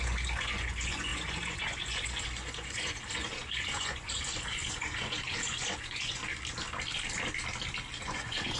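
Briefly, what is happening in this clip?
A small homemade merlion fountain running: a thin stream of water falls from the spout and splashes steadily into its shallow basin.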